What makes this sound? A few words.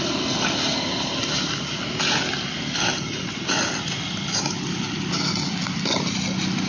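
rustling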